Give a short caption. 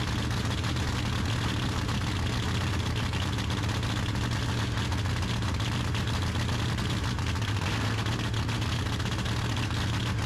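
Nitro drag-racing Camaro's engine idling steadily through its open exhaust headers on its first start-up.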